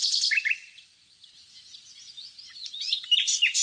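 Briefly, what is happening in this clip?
Nightingale singing.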